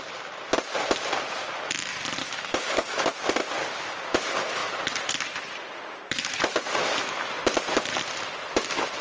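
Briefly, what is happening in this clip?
Aerial firework shells bursting in rapid, overlapping succession: many sharp bangs over a continuous crackle.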